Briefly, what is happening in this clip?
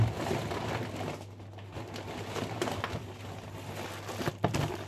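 Plastic shopping bags crinkling and rustling in spells as groceries are unpacked, with a few sharp knocks as items are set down on a kitchen counter, over a low steady hum.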